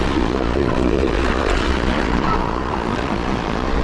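Wind buffeting the microphone over the wash of the sea, swelling louder for a moment about a second in.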